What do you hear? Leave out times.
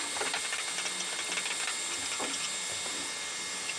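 Stepper motors of a DIY laser fabric-cutting gantry whining in short start-stop moves as the laser head cuts small holes, over a steady hiss.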